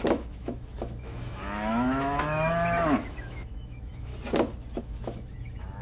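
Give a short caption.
Cows mooing.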